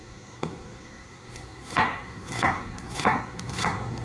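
Large chef's knife chopping an onion on a white plastic cutting board: one light tap about half a second in, then four even knife strokes on the board in the last two seconds, about two-thirds of a second apart.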